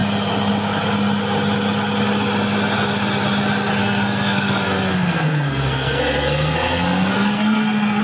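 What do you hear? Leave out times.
Caterpillar D6R XL bulldozer's diesel engine running steadily at high revs while the machine pushes mud with its blade.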